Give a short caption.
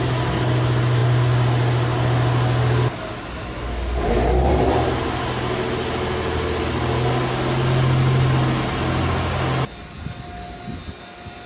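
Train engines running at a station, a steady low drone. The engine note shifts abruptly at several cuts.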